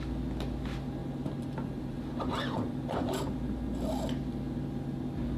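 Metal cartridge mechanical seal being slid onto a lubricated pump shaft: faint rubbing, one sharp click about two and a half seconds in, and a short scrape about a second later, over a low steady hum.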